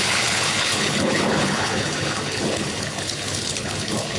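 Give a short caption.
Omelette batter of beaten egg, chopped onion, tomato and chilli sizzling in hot oil on a flat iron tawa, a steady hiss with many small crackles. It is loudest just after the batter hits the oil and slowly dies down as the egg starts to set.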